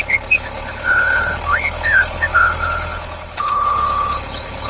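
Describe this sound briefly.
Steady low hum of a truck engine running.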